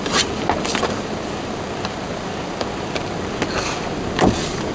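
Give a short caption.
Paper and card being handled: light rustling with a few sharp taps.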